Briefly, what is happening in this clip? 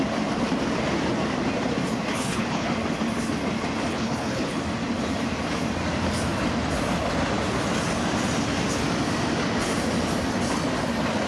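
Freight cars of a long Union Pacific freight train rolling steadily past at track side: a continuous loud rumble and clatter of wheels on rail, with occasional short sharp clicks.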